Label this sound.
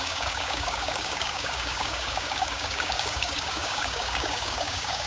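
water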